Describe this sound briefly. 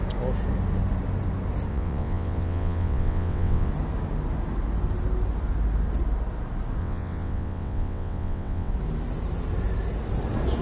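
City street traffic: car and bus engines running with a steady low hum as vehicles pass.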